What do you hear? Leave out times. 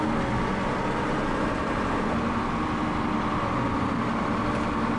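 Large farm tractor's diesel engine running steadily, heard from inside the cab, after a jump start on a dead battery.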